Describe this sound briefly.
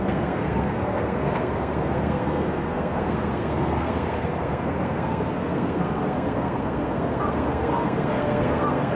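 Steady low rumble of city road traffic, with cars and trucks on the street and on the elevated expressway overhead.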